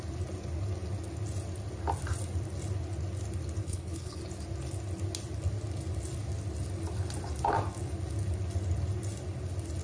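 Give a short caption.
Banana fritters sizzling steadily in hot olive oil in a frying pan, with a few sharp knocks against the pan as more scoops of batter go in.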